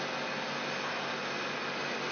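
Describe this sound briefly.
Castel CNC table-type horizontal boring machine running: a loud, steady mechanical noise with several held tones.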